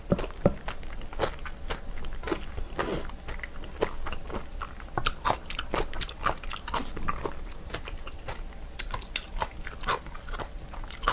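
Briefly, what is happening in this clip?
Close-miked eating of spicy bibimbap: wet chewing and biting, with a metal spoon repeatedly clinking and scraping against a stainless-steel bowl as the rice is stirred and scooped.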